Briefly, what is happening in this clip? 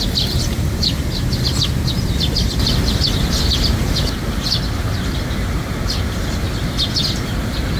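A flock of Eurasian tree sparrows chirping.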